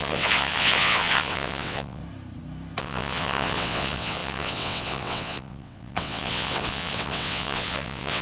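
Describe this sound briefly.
Pressure washer spraying water onto a car's door panel and floor. The spray comes in spurts, broken by several short pauses when the trigger is let go, while a steady low hum runs on underneath.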